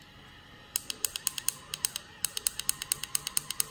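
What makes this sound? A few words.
stepper motor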